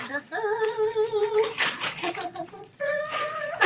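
A woman humming two held, slightly wavering notes, one about half a second in and a higher one about three seconds in, with plastic bubble-wrap packaging crinkling in her hands around them.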